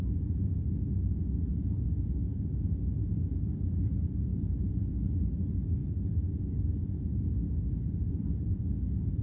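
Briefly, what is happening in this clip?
Steady low rumble of an airliner's jet engines and rushing air, heard inside the passenger cabin.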